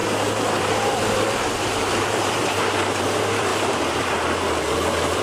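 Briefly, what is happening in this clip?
Off-road Jeep engine running at steady, low revs as it crawls up a steep, loose dirt hill, its pitch wavering only slightly.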